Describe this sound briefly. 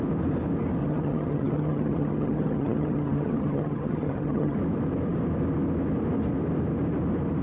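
Steady cabin noise of an Airbus A320-216 in flight, heard from a window seat by the wing: an even, unbroken drone of its CFM56 engines and the airflow, deepest and loudest in the low range.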